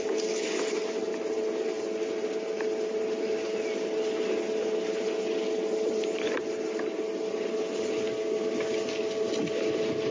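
Steady hum of an open safari game-drive vehicle's engine idling, with a few faint clicks.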